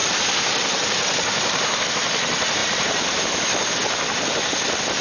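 CH-47 Chinook tandem-rotor helicopter running: loud, steady turbine and rotor noise with a thin high whine.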